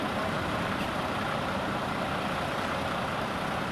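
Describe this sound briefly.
Steady motor-vehicle noise: engines running and road traffic passing, without any siren.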